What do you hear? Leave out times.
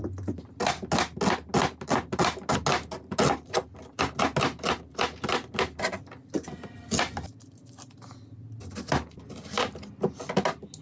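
Kitchen knife slicing an onion on a plastic cutting board: rapid sharp taps in runs.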